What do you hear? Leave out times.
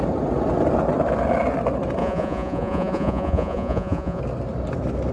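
Steady rolling rumble of roller-skate wheels on street pavement, with a low steady hum of car engines underneath.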